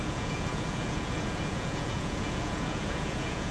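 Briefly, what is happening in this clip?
Fire engine's diesel engine running its water pump: a loud, steady drone with a few constant whining tones, unchanged throughout.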